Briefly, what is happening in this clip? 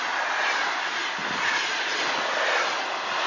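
TEP70BS diesel passenger locomotive passing at speed.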